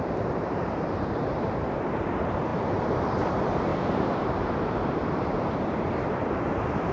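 Steady wind noise on the microphone: a low, even rush with nothing standing out.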